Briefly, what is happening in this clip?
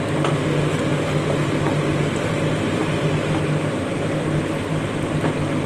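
A steady machine hum runs under the stirring of thick halwa in a non-stick pan, with a few faint clicks of the spatula against the pan.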